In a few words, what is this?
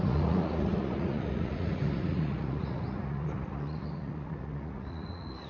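vehicle engine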